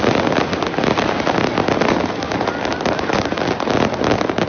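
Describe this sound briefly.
Fireworks and firecrackers going off nonstop: a dense, unbroken rattle of overlapping cracks and bangs.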